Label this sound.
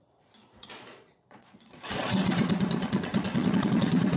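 small engine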